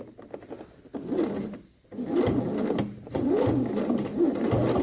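Domestic sewing machine stitching in short runs, starting about a second in and stopping briefly twice as the fabric is guided. It is topstitching the edge of a shirt collar.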